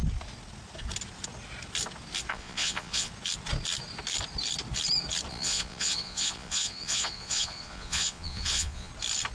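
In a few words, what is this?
ratchet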